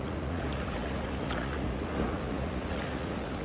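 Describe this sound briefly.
Steady harbour ambience across the water: a low, constant engine hum from the large container ship being moved between berths, over a wash of water and wind noise, with a couple of faint knocks.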